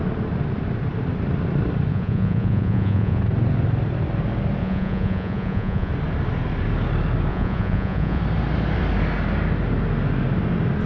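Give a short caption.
Dense city traffic heard from within the flow: a steady low rumble of motorcycle and car engines and tyres.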